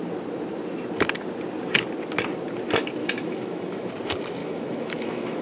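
1983 Casablanca Delta ceiling fan with an Emerson K55 motor running on high: a steady hum and whoosh of air, broken by about seven short, sharp clicks at irregular moments.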